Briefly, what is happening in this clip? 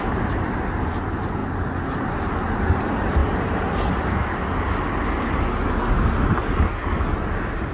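Wind rumbling on the microphone over a steady hiss of road traffic.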